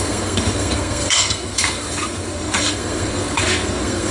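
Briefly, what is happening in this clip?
A metal cooking spoon stirring and scraping in a stainless steel frying pan of scrambled egg and bitter gourd, with irregular clinks against the pan. Under it the food is sizzling.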